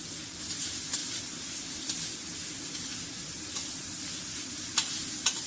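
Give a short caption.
Carrots, wood ear mushroom and meatball slices sizzling in oil in a stainless steel wok while a metal spatula stirs and scrapes them, with frequent light clinks of the spatula on the wok.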